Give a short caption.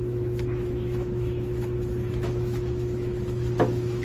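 Steady low electrical hum of a quiet room.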